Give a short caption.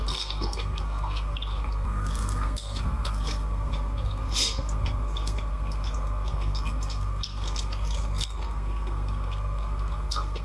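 Close-miked eating sounds: wet chewing, lip smacks and sticky mouth clicks from a person eating beef kare-kare (stewed oxtail and tripe in thick peanut sauce, with rice and vegetables) by hand. The smacks come at irregular intervals over a steady low hum.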